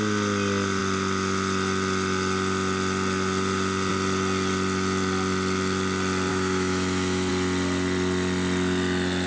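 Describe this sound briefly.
PS 8 portable fire pump's engine running hard as it pumps water.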